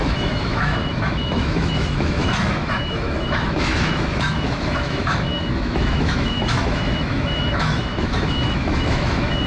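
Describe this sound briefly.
Heavy machinery running with a rumbling engine and irregular metallic clanks, while a warning beeper sounds a steady, fast series of high beeps.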